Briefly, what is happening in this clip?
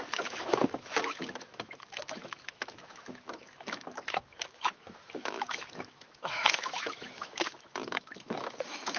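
Water sloshing and splashing around a kayak, with irregular knocks and clicks.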